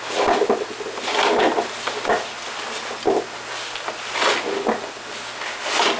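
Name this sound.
inspection camera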